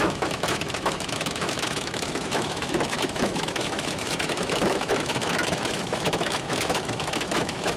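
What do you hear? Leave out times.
Quarter-size hail and rain hitting a car's roof and windows from inside the car.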